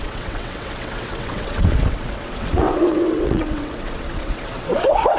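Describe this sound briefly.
Wind rumbling and buffeting on the microphone over a steady hiss.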